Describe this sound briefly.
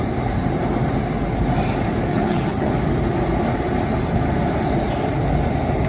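Steady rushing roar of the gas burner under a large pot of simmering chicken kurma.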